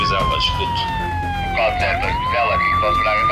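Fire engine siren wailing: a steady high tone that slides slowly down over about two seconds, then swoops quickly back up and holds.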